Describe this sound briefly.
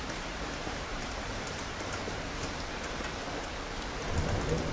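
Steady rain falling in an even hiss.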